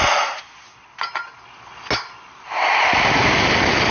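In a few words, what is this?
gas torch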